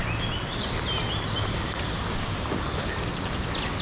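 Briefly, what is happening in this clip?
Several songbirds singing at once, with quick high chirps and trills overlapping throughout over a steady outdoor hiss.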